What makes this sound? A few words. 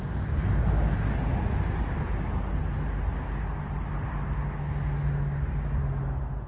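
vehicle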